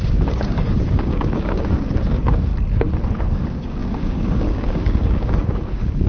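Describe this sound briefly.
Mountain bike riding fast over a rough dirt trail: tyres rumbling over the ground, the bike rattling and clattering without pause, and wind buffeting the microphone.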